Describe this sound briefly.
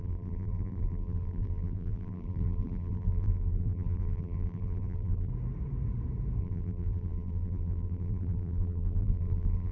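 Steady low rumble of a car driving, engine and tyres on the road heard from inside the cabin.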